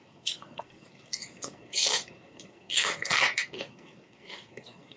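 A person chewing crunchy food close to the microphone: scattered crisp crunches with quiet gaps between them, the loudest about two seconds and three seconds in.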